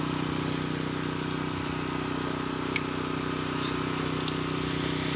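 Engine idling steadily at an even pitch, with a few faint clicks over it.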